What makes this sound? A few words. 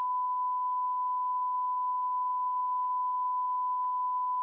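test tone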